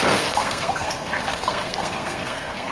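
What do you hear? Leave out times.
Nylon pop-up pet tent rustling.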